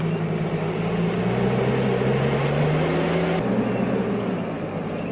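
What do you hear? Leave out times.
Diesel engine of a forestry tractor (skidder) with a hydraulic grapple crane, working under load, its revs rising and falling again and again as the crane handles branches.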